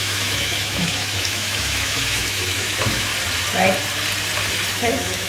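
Beef steaks sizzling steadily as they sear in a hot frying pan.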